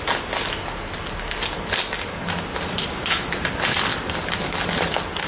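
Small plastic packet of PC screws handled and picked open by fingers: scattered light crinkles and small clicks.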